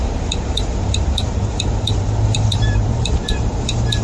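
A tiny micro switch clicking faintly as its metal lever is pressed and released by finger, about three clicks a second. The cleaned switch is now clicking in and out as it is supposed to.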